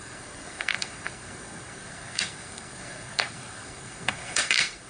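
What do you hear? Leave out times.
LEGO plates and bricks clicking and clacking as brick-built puzzle tiles are picked up, set down and pressed onto a LEGO baseplate: scattered sharp clicks.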